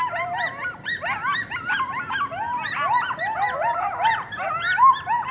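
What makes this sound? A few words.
coyote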